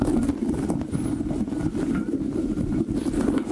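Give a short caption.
A squishy puffer ball with rubbery strands rubbed and squeezed by hand close to the microphone, a dense continuous rustling friction sound with rapid scratchy strokes.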